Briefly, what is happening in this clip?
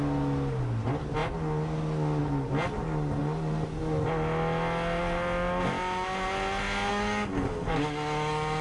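Honda EG Civic track car's engine heard from inside the cabin under hard driving: the revs climb through the gears with a sharp break at each upshift.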